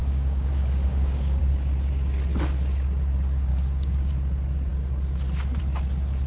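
A steady low rumble, with a few faint clicks and rustles of leaves being handled.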